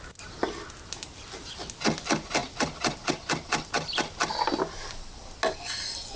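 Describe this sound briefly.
Chef's knife chopping garlic on a bamboo cutting board.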